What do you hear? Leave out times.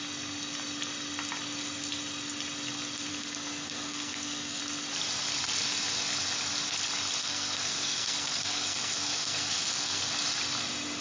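Onion fritters (pakoras) deep-frying in hot oil in a non-stick wok.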